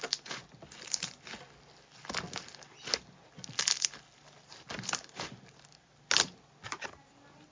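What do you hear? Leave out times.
Hand-kneaded slime being stretched, squeezed and pulled apart, giving short, irregular squishing and tearing noises.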